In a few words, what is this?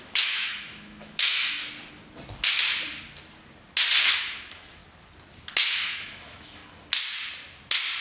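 wooden staff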